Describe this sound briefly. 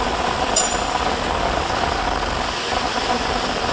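Ultrasonic non-woven pillow making machine running with a steady hum.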